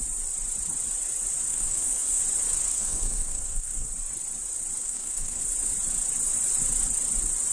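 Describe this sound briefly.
Insects chirring in a steady, high, continuous buzz, with gusts of wind rumbling on the microphone now and then.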